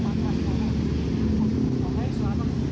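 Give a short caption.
Sharp slaps of strikes landing on focus mitts.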